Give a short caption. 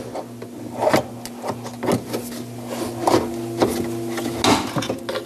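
Plastic trunk sill trim panel being pried up with a plastic trim tool: an irregular string of clicks, snaps and knocks as its clips pop loose and the panel is worked free. A faint steady low hum runs underneath.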